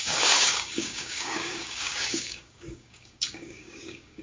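A paper food wrapper crinkling in the hands for about the first second, then quieter chewing with a few small mouth clicks.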